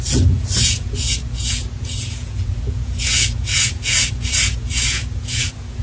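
Stainless open-comb safety razor with a Gillette Platinum blade scraping through a couple of days' stubble on a lathered neck: faint short strokes, about two to three a second, with a brief low thump just after the start.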